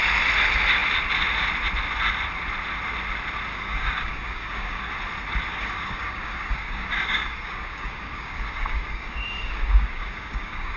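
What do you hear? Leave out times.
Steady rushing noise of a ride on a moving bicycle: wind buffeting the bike-mounted camera's microphone, with low road rumble and a few short knocks.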